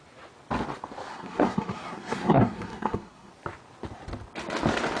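A person moving about and rummaging for a shoe: scattered footsteps and knocks, the loudest about halfway through, then a rustle near the end.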